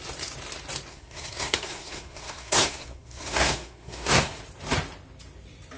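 Clear plastic packaging bag being torn open and pulled apart by hand, crinkling and rustling in a series of bursts, the loudest about two and a half to four and a half seconds in.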